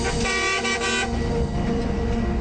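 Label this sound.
vehicle horn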